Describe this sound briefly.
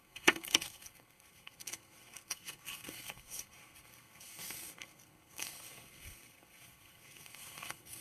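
Paper pages of a handmade junk journal being turned and handled: soft, scattered rustles and crinkles.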